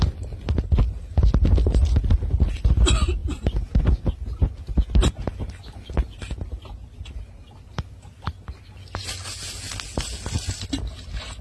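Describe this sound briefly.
Rumble and knocks of rod and line handling.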